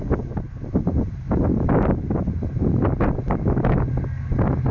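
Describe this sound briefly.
EMD GT22CW diesel locomotive's 12-cylinder two-stroke engine approaching and passing close by.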